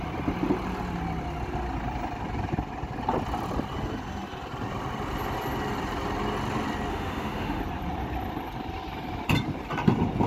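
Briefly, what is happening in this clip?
Wheel loader's diesel engine running steadily as it lifts its bucket.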